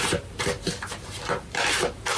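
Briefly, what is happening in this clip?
A tarot deck being shuffled by hand.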